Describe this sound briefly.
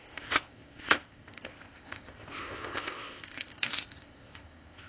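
Window tint film being worked on a car's rear glass: a hard card squeegee scraping over the plastic film.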